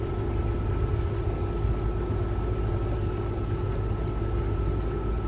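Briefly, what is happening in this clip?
A river boat's engine running steadily under way, a low drone with a thin steady whine above it, along with water rushing past the hull.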